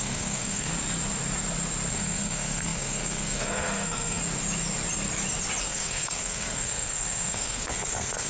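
Steady high-pitched chorus of insects such as crickets, droning without a break, with a single sharp click about seven and a half seconds in.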